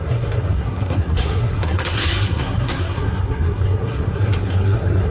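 Steady low roar of a gas-fired tandoor oven's burner, with a brief hiss lasting about a second, about two seconds in.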